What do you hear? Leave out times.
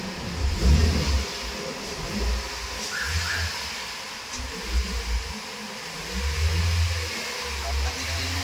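Honda car engine idling in Drive at about a thousand rpm, heard from inside the cabin.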